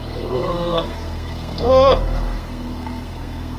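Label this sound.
boat engine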